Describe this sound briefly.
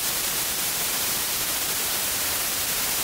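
Loud, steady static hiss, brightest in the treble, with no speech or other sound: the recording's audio signal has dropped out and only noise remains.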